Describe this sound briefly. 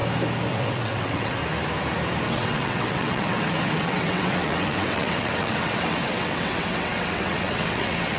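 Ship's engine-room machinery running.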